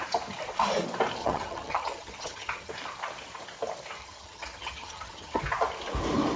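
A person eating by hand: scattered small clicks and mouth smacks of fingers picking food and chewing, with a sharper click about half a second in and a couple of low thumps near the end.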